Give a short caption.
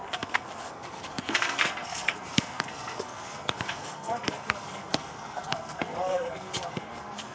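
A basketball bouncing and being played on an outdoor concrete court: irregular sharp thuds and knocks, with players' voices calling out now and then.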